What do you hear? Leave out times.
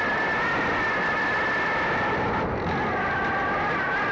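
Sky Surfer RC glider's electric motor and propeller whining in flight, heard from a camera on the airframe, with a rush of air noise.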